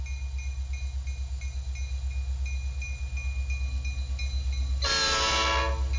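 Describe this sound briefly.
A CN diesel freight train rolls past with a steady low rumble and a regular clicking from the passing cars.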